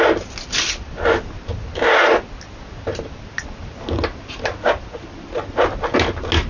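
Small plastic bags of round resin diamond-painting drills rustling, twice loudly (near the start and about one and a half seconds in), then light clicks and taps as a small plastic drill pot and a plastic drill tray are handled.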